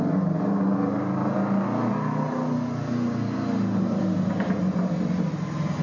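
A car engine running at a steady, even pitch.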